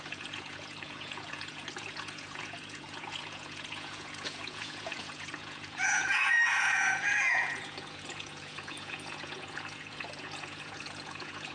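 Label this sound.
rooster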